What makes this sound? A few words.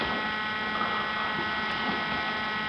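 hum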